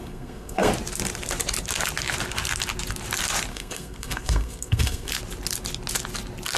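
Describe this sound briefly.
Foil trading-card pack wrappers crinkling and tearing open by hand, with irregular crackles and rustles as packs and cards are handled.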